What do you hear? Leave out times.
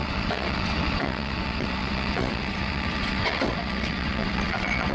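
Fire engine idling with a steady low hum, with scattered knocks and clatter on top.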